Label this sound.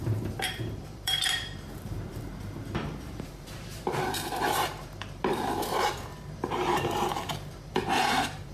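kitchen bowls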